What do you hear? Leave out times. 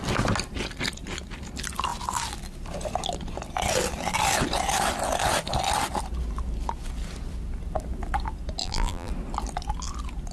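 Close-miked crunching and chewing of a crunchy chocolate snack (Sweet Choco Star), in loud crackly bursts with quieter chewing between, along with the crinkle of the plastic snack bag as it is handled.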